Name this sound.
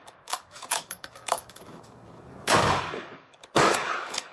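rifle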